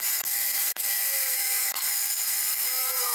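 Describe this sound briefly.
A 1939 Mauser milling machine's small end mill cutting surplus white metal off a bronze bearing cap, heard sped up: a steady high whine and hiss.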